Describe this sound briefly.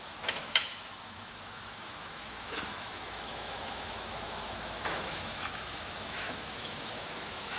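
Click-type torque wrench clicking sharply, singly and in close pairs, as the connecting rod bolts of a Cummins 8.3L diesel engine are brought up to the 60 step of a 30-60-90 torque sequence.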